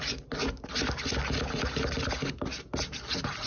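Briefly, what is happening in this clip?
Spatula stirring and scraping modeling-mask powder mixed with water in a bowl.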